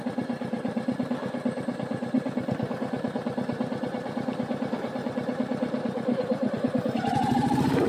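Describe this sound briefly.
Single-cylinder Royal Enfield motorcycle engine running with an even, rapid pulse.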